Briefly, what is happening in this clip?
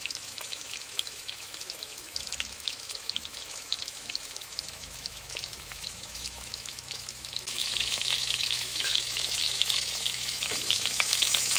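Flour-dredged chicken cutlets pan-frying in hot fat in a skillet, a steady sizzle full of small pops.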